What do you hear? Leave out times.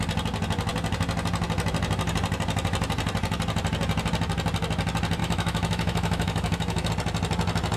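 Antique John Deere two-cylinder tractor engine running hard under load, pulling a weight-transfer sled with a fast, even beat.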